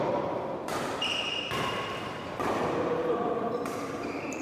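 Badminton rally: rackets strike the shuttlecock four times, about a second and a half apart, each hit sharp and echoing, with short squeaks between the hits.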